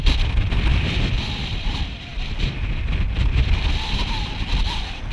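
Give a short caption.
Wind buffeting an action camera's microphone, a steady low rumble with hiss over it.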